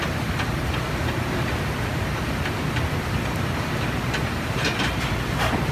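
Steady roar of a commercial gas range's burners on high flame, with a few light clicks and scrapes as metal tongs wipe a cloth over hot cast iron skillets.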